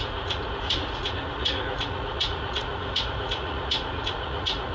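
Inside a GMC New Look bus: the diesel engine running low and steady, with a sharp tick repeating about every three-quarters of a second.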